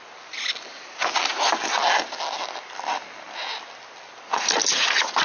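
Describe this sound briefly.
A folded paper poster being unfolded and handled, crinkling and rustling in short bursts.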